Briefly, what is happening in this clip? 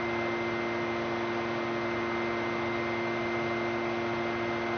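Echo backpack leaf blower's two-stroke engine running steadily, a constant rushing drone that holds at one speed with no revving.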